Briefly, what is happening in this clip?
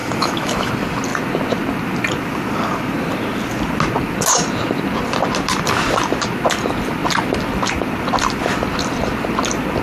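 A person chewing lasagna.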